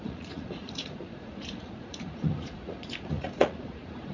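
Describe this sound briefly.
A child chewing instant noodles and boiled egg, with irregular small mouth clicks and occasional light taps of a fork and spoon against a metal plate.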